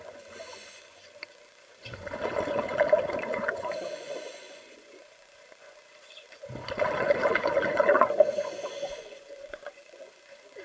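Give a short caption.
Water sounds picked up underwater.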